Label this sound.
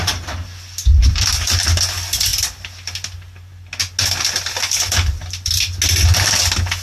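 plastic bag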